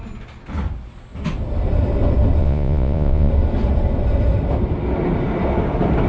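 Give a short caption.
Eizan Railway electric train running, heard from inside the carriage.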